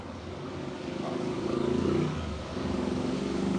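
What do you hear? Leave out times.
A motor vehicle engine running.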